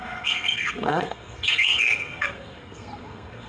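Caged red-whiskered bulbul giving two short calls, one about half a second in and a stronger one about one and a half seconds in.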